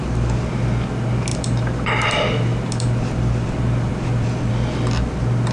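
Computer mouse clicking: a few faint, sharp, spaced-out clicks over a steady low hum, with a brief soft rustle about one and a half seconds in.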